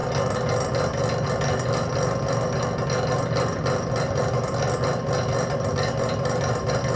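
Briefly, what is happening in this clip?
Spinning machine running at idle: a steady mechanical hum with a low drone and a higher whirr, no change in speed or load.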